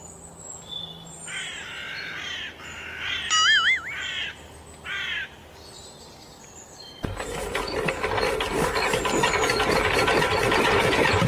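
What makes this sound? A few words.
diesel engine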